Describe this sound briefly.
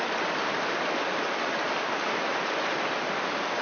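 Creek water rushing over rocks, close by.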